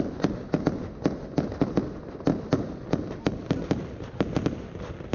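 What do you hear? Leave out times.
Aerial fireworks display.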